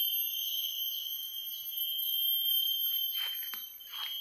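Insects buzzing in a steady, unbroken high tone, with a fainter higher tone above it; a couple of brief soft sounds come near the end.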